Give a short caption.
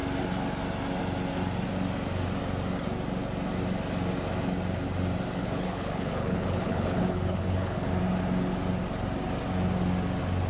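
MTD riding lawn mower's engine running steadily as the mower drives across the lawn.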